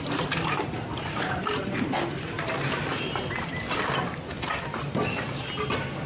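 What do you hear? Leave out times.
Scattered sharp wooden knocks and clatter of firewood logs being handled and set down for a cremation pyre, at irregular intervals over a low background hum of people moving about.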